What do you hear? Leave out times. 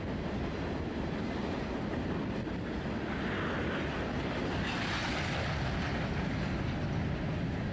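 Freight train cars (tank cars, boxcars and covered hoppers) rolling past, with a steady rumble and clickety-clack of steel wheels over the rail joints.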